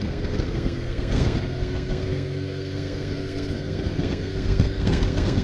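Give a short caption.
Snowmobile engine from the rider's seat.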